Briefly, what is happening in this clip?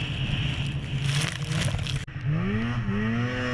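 Polaris PRO RMK 800 snowmobile's two-stroke twin engine running at high, steady revs through deep powder.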